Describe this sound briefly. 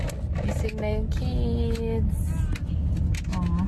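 Steady low rumble of a car's engine and road noise heard inside the cabin while driving, under people's voices talking.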